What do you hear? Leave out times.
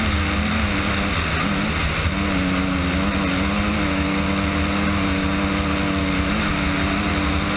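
Honda CRF250R dirt bike's single-cylinder four-stroke engine running hard under load, revs rising and falling with throttle and gear changes, with brief drops in revs a few times.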